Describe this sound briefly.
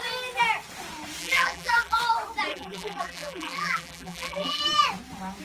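Young children's voices: high-pitched calls and babble without clear words, over general family chatter.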